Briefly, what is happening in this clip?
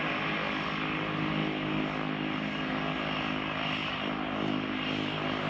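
Cessna 208 Caravan's Pratt & Whitney PT6A turboprop engine running at low taxi power: a steady propeller drone with a high turbine whine over it.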